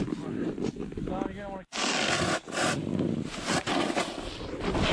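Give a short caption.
Wind buffeting an action camera's microphone and a snowboard hissing and scraping through powder snow during a downhill run.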